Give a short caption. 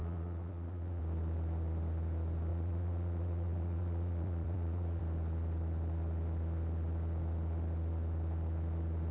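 Cabin noise of a Saab 340 turboprop airliner in flight: a loud, steady engine and propeller drone with a strong low hum.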